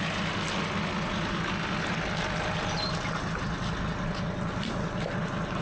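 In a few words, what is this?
truck engine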